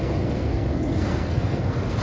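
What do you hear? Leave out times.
Freight train of covered hopper wagons rolling past close by. Its steel wheels run over the rails in a steady, loud rumble that never lets up.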